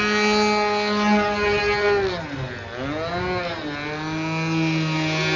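Radio-controlled model airplane's propeller engine running in flight with a steady drone. About two seconds in, the pitch dips and wavers, then settles at a lower note.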